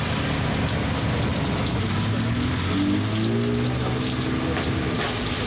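Heavy rain pouring down onto wet tarmac, a dense steady hiss. Underneath, a supercar engine runs at low speed, its note climbing in steps from about two seconds in as a car pulls past.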